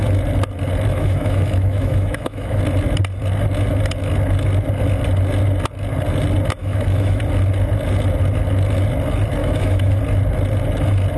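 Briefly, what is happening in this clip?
Steady low rumble of wind and road vibration on a seat-post-mounted GoPro Hero 2 as the bicycle rolls along, broken by a few sharp knocks as the mount is jarred over bumps.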